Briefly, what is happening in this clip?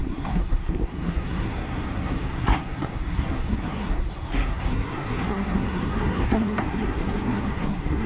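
Crane Carrier LET2 garbage truck with a Heil PowerTrak rear-load body running at the curb, its diesel engine rumbling steadily while the hydraulic cart tippers work. Sharp knocks and clanks come from plastic carts being hooked on and tipped.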